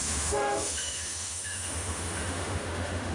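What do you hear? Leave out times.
Norfolk Southern diesel freight train passing close by.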